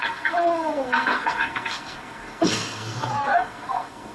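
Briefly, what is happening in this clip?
Short bursts of people's voices with exclamations that rise and fall in pitch, and a few sharp knocks in between.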